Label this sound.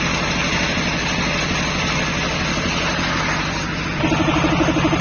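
machine drone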